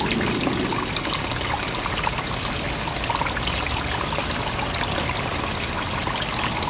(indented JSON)
{
  "title": "Lane TaoMi, Puli Township - The sound of water",
  "date": "2015-06-10 12:20:00",
  "description": "The sound of water, Bird calls\nZoom H2n MS+XY",
  "latitude": "23.94",
  "longitude": "120.93",
  "altitude": "471",
  "timezone": "Asia/Taipei"
}